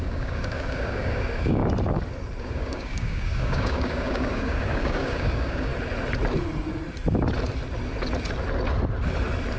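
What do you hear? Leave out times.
Wind rushing over a GoPro microphone, with tyre and frame rattle from a mountain bike riding fast down a dirt jump trail. Several brief knocks from bumps or jump landings are spread through it.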